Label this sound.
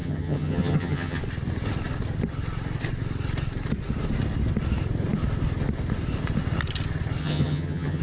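dirt bike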